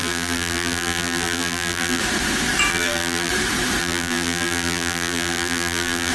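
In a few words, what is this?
machine hum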